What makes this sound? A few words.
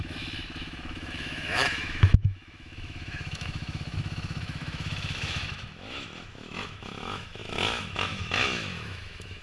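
dirt bike engine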